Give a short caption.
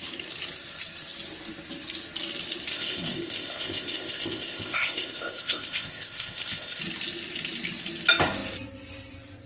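Kitchen tap running into a sink while a clear plastic microwave food cover is rinsed under it, the water splashing off the lid with small knocks of plastic against the sink.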